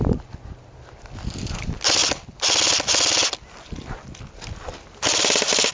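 Airsoft gun firing several short bursts of rapid shots, the longest about a second, with a dull thump shortly before the first burst.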